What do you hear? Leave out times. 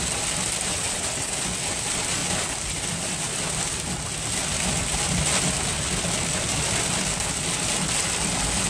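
Heavy rain and hail drumming steadily on a moving car's roof and windshield, heard from inside the cabin, along with the hiss of tyres on the wet road.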